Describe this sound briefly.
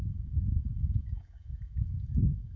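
Water glugging and gurgling as it is poured from a large blue plastic water jug with a spout into a smaller plastic jug, coming in uneven spurts with short pauses.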